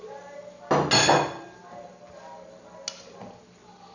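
Pot lid and metal utensils clattering against a large aluminium cooking pot: one loud clatter about half a second in, then a single short clink a couple of seconds later.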